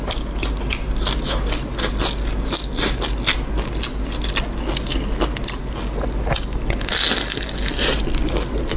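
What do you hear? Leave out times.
Close-miked biting and chewing of a crispy, flaky layered pastry bun: a continuous crackle of crust flakes crunching between the teeth and fingers.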